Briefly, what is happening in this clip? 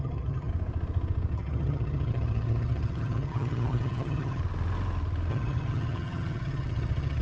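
Motorcycle engine running steadily.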